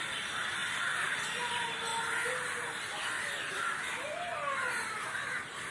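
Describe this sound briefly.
A large flock of crows cawing together in a continuous clamour, many calls overlapping without a break.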